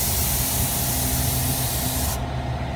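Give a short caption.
Gravity-feed spray gun hissing as it sprays automotive red paint in trigger-pulled passes, the hiss breaking off briefly several times between passes. A steady low hum runs underneath.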